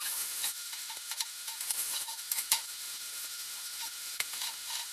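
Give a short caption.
Melted ghee or oil sizzling on a roti cooking on a hot iron tawa while a spoon spreads it over the bread. Irregular light clicks and taps come from the spoon against the griddle and the metal bowl.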